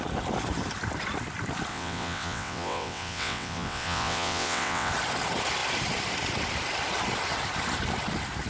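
Strong wind buffeting the microphone over the rush and hiss of breaking seas around a sailboat running downwind in a 25-knot wind with gusts to 35. About four and a half seconds in, a wave swells up and hisses past.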